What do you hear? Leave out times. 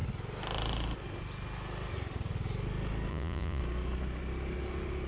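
Yamaha Mio scooter's small single-cylinder four-stroke engine running as the scooter pulls away and rides along the road.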